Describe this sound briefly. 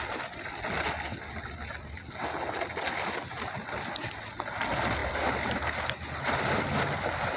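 Damp campfire being coaxed alight, smouldering with a steady hiss and many small scattered crackles and ticks.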